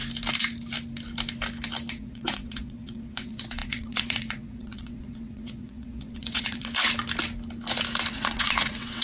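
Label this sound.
foil wrapper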